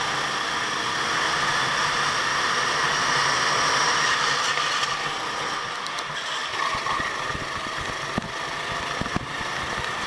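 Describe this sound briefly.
Go-kart engine running, its pitch rising and falling.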